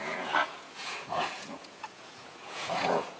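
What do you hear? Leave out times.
Loud, drawn-out animal calls.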